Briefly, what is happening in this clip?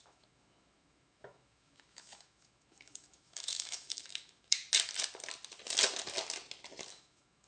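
A 2020 Topps Gypsy Queen baseball card pack's wrapper being torn open and crinkled: a few faint taps of cards set down.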